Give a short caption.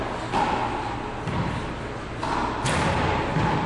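Racquetball shots in an enclosed court.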